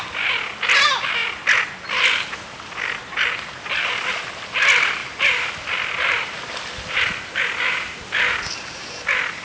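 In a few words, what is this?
bird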